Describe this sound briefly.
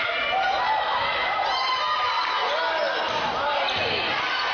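Game sound of a volleyball rally in a gym: a crowd and players' voices with ball hits, echoing in the hall. It starts and cuts off abruptly.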